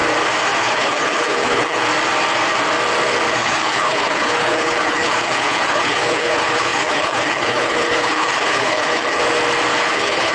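Valve seat cutting machine running steadily, its three-angle seat cutter turning slowly in the valve seat of a Ford 460 cylinder head to cut the seat angles. The sound is a steady machine hum with a few held tones.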